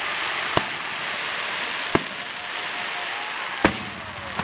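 Aerial fireworks shells bursting: about five sharp booms at irregular intervals, the loudest a little under four seconds in, over a steady hiss.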